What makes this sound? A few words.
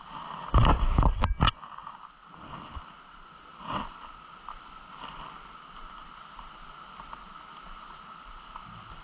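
river water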